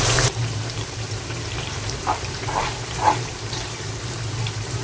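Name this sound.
frying onions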